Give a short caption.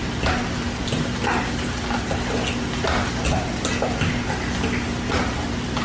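Food frying in a pan on the stove.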